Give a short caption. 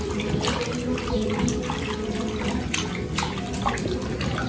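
Water splashing and dripping as a bunch of cilantro is washed by hand in a clay bowl.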